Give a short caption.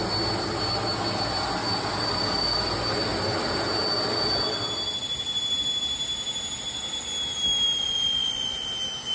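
Cockpit noise of a Fouga CM.170 Magister jet trainer in flight: a steady rush of air and its twin Turboméca Marboré turbojets.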